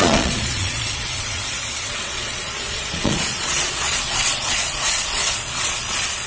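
Minced beef and chopped onion sizzling in a frying pan, a steady hiss. A spatula stirs and scrapes loudly at the start, then the pan is shaken on the burner, with a small knock midway and a sharper knock near the end.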